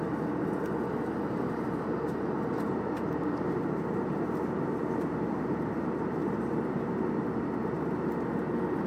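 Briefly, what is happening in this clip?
Steady cabin noise of an airliner in cruise flight: an even hum and rush of engines and airflow heard inside the cabin, unchanging throughout.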